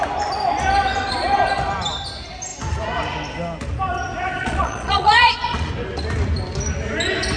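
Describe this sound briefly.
Basketball being dribbled on a hardwood gym floor during play, with sneakers squeaking and spectators' voices echoing in the large gym.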